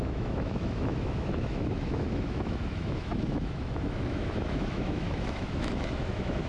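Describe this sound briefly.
Steady wind rushing over the microphone of a camera on a moving motor scooter, with a low drone of engine and road noise underneath.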